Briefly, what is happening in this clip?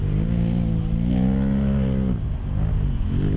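Polaris RZR side-by-side's engine revving under hard acceleration.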